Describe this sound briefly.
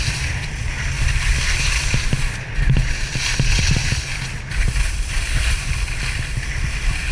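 Snow hissing and scraping under a descending rider, with wind rumble on the microphone and a few knocks from bumps.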